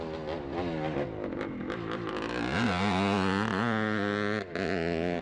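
The single-cylinder two-stroke engine of a 1971 Suzuki TM400 Cyclone motocross bike revving hard and falling back as it is ridden round a dirt track. The revs climb highest and loudest near the middle, with a brief break about four and a half seconds in.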